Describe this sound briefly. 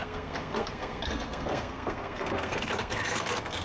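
Irregular metal clanks, knocks and rattles from heavy scrap metal being moved and set down.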